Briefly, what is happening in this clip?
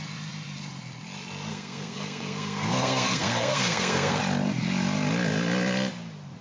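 Off-road motorcycle engine running at low revs as the bike comes down a steep slope, growing steadily louder.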